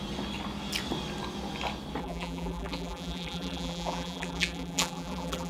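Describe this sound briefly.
Close-up eating sounds: biting, chewing and lip-smacking as a man eats biryani and pan-fried chicken wings with his hands, an irregular run of wet clicks and smacks.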